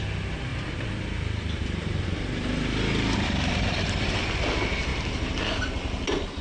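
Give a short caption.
Birds chirping over a low outdoor rumble.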